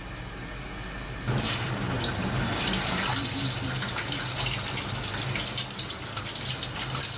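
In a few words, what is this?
frying oil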